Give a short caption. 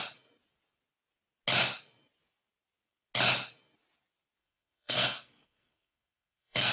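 Drumsticks striking a practice pad.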